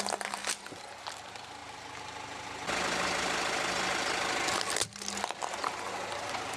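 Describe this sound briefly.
A car tyre rolling slowly over plastic toys and crushing them.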